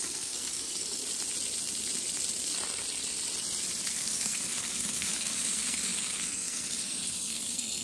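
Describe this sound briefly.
Water jet spraying over a soap-covered rug, rinsing the foam off: a steady hiss of spray and splashing water.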